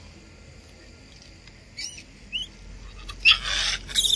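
Gray langurs squabbling over food: a few faint high squeaks, then two loud harsh squeals close together near the end.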